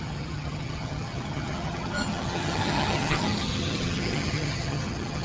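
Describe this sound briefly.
City buses driving past at close range, engines running and tyres on the road, over general street traffic.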